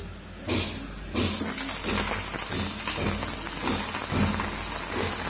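Brinjal (eggplant) pieces frying in hot oil in a pan, a steady sizzle with fine crackles that starts suddenly about one and a half seconds in as they go into the oil.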